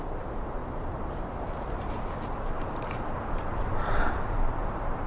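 Light handling noises: a few sharp clicks at the start, scattered small ticks and rustles, and a brief louder rustle near the end, over a steady low background hiss.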